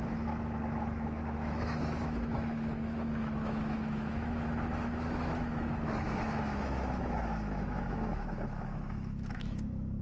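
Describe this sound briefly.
Snowmobile engine running at a steady cruise while towing a loaded sled across the ice.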